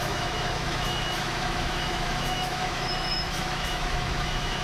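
City bus engine running with a steady low rumble and a constant hum, with a faint high beep repeating every half second or so.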